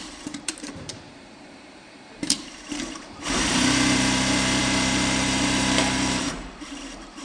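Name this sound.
sewing machine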